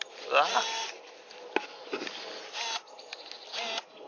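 A man's short "ah", then faint scattered clicks and rustles of the camera being handled while it is zoomed out and refocused.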